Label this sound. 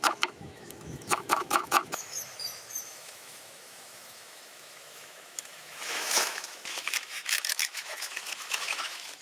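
kitchen utensil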